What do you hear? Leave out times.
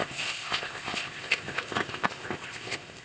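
Irregular crunches and scrapes of an ox-drawn wooden plough, the oxen's hooves and a man's footsteps working through dry, cloddy soil and dead leaves.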